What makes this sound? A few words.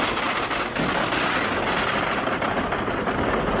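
roller coaster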